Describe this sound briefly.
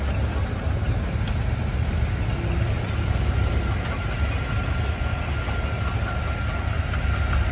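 Diesel engine of a Mitsubishi BD2G crawler bulldozer running.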